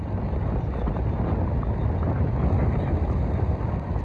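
Loud, steady rush of wind buffeting the microphone while travelling at road speed, with a heavy low rumble.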